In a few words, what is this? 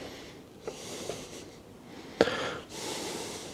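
breathing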